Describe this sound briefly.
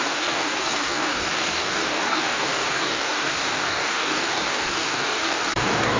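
Small waterfalls and rocky streams rushing and splashing, a steady water noise.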